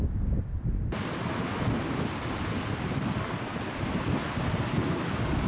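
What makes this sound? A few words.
storm surf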